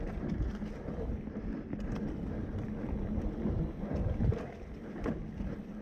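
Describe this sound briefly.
Mountain bike ride on a rough dirt trail: a steady rumble of tyres and wind buffeting the microphone, broken by scattered knocks and rattles from the bike going over bumps.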